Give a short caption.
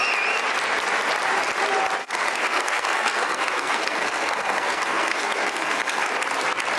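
Audience applauding.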